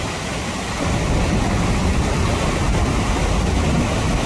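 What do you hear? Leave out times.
The Rhine Falls roaring close by: a loud, steady rush of falling water that fills every pitch, swelling and dipping a little now and then.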